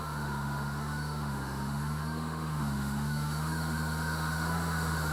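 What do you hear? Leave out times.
Kubota M6240SUH tractor's diesel engine working under load as it pulls a rotary tiller through flooded paddy mud.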